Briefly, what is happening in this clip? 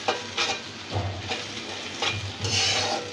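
Spoon stirring and scraping a thick spice paste as it fries in oil in a metal pot, with a steady sizzle and irregular scrapes and clinks of the spoon against the pot. This is the masala being fried down (bhuna) until the oil separates.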